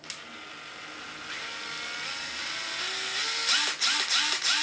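Hitachi 9.6 V cordless screwdriver's motor running in reverse, free-spinning and growing louder. Its whine rises in repeated quick climbs as the speed trigger is squeezed, coming faster near the end. It runs very smoothly.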